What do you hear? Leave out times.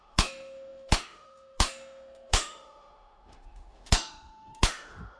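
Gunshots on a cowboy action shooting stage, each hit answered by a steel target ringing.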